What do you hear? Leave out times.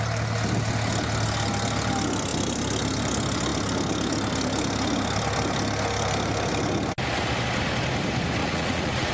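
International Harvester tractor engine idling steadily.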